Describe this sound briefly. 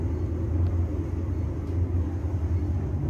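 Otis Elevonic 401 traction elevator car travelling down its hoistway.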